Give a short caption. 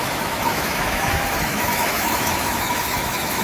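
Steady rushing of a shallow mountain river, with a faint, steady high tone running through it.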